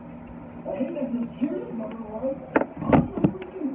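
A clear diamond-shaped trinket tapped and handled as an ASMR trigger: about two and a half seconds in, four sharp taps and knocks in quick succession, the second with a dull thud. A low voice murmurs just before the taps.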